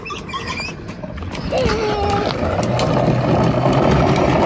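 Child's tricycle rolling over asphalt, its wheels rattling, growing steadily louder as it comes closer. Faint voices in the first two seconds.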